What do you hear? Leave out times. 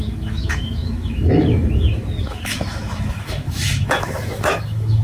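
Handling noise from a phone being moved about and set down over a workbench: scattered clicks and knocks.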